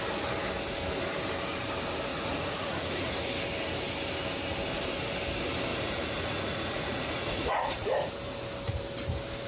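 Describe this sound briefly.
Vacuum cleaner running steadily with a constant whine and suction rush, its hose nozzle sucking dust out of an upright vacuum's brush-roll housing.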